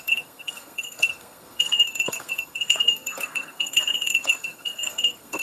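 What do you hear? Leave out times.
A small hiker's bear bell jingling with each stride of someone walking a forest trail, over footsteps on dry leaves and twigs.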